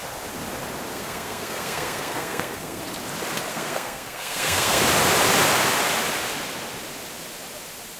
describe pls
mar llafranc close perspective sea waves
perspective, close, waves, sea, mar